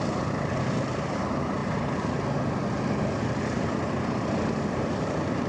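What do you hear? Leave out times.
Fairey Swordfish biplane's Bristol Pegasus nine-cylinder radial engine running steadily as the aircraft taxis, propeller turning.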